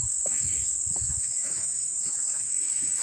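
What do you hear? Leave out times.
Steady high-pitched insect chorus of late-summer crickets.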